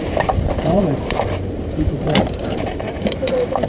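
Mountain bike rolling slowly over a rooty dirt trail: a low rumble with a handful of sharp, irregular knocks and rattles from the bike.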